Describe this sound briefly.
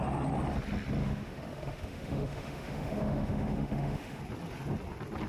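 Single-engine turbine helicopter lifting off and flying away.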